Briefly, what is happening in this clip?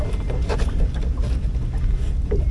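A tautog being handled and laid flat on a plastic cooler lid for measuring.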